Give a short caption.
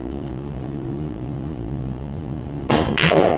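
Pool shot.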